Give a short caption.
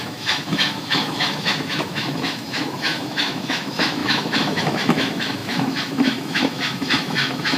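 ESU LokSound DCC sound decoder in an O gauge model locomotive playing an LBSC Terrier steam sound.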